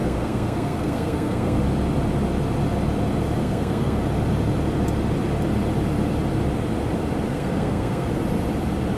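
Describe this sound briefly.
Car cabin noise while driving: engine and tyre rumble on a sealed road.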